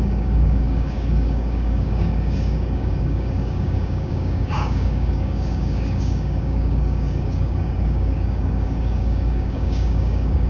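Steady low background hum of room and equipment noise, with a few faint clicks and a brief soft sound about four and a half seconds in.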